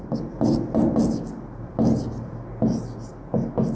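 Stylus writing on the glass face of an interactive whiteboard display: a string of about nine irregular sharp taps with brief strokes between them.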